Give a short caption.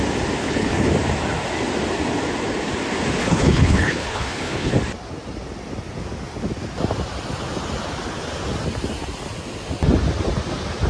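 Ocean surf breaking on a beach, with wind buffeting the microphone; the wash shifts abruptly several times where the clips change.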